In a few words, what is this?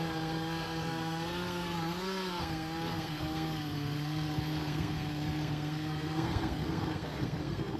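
chainsaw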